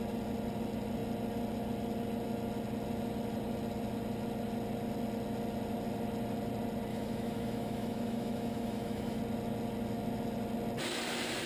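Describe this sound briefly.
Parked truck running steadily with a constant hum.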